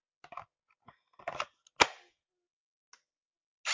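Small plastic clicks and one sharp snap about two seconds in as a battery pack is locked onto a Himoki 650 Nm cordless impact wrench; near the end the wrench's motor starts running without load.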